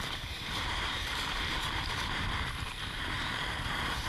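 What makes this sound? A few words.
waves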